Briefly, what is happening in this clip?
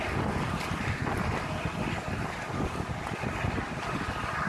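Wind buffeting a phone's microphone: a steady, uneven rumbling noise with no distinct events.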